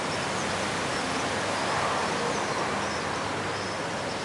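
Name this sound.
starling flock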